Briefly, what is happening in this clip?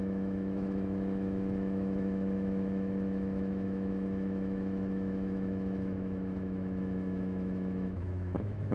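Yamaha XSR900's 890 cc inline three-cylinder engine breathing through a Spark aftermarket exhaust, heard while riding: after a brief settle it holds one steady note, cruising at a constant engine speed.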